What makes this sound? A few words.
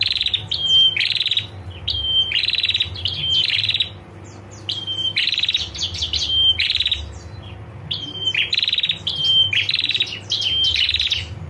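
prinia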